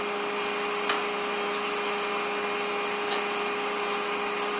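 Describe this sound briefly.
Steady machine drone with a whine on top, like a motor or fan running continuously.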